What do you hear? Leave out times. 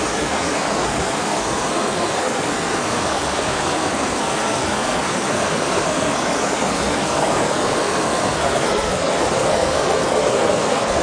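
Mountain stream rushing over rocks and small cascades.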